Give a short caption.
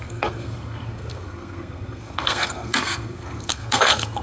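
A metal spoon clinking and scraping against a plate as the last pasta is scooped up, with close-up chewing, in scattered sharp clicks of uneven strength over a low steady hum.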